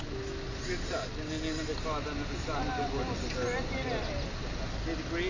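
Indistinct voices outdoors over a steady low rumble, with no clear words.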